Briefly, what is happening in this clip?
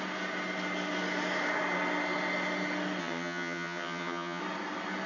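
Simplicity Freedom Sand Machine F3700 upright vacuum running on carpet.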